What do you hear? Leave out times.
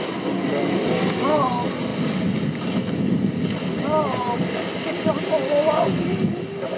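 Indistinct chatter of several people, no clear words, over a steady low rumble of background noise.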